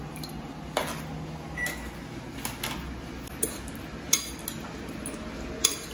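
A metal fork clinking and scraping against a ceramic plate and a small glass dish while raw diced chicken is mixed: several sharp, separate clinks, the loudest about a second in, over a steady low background hum.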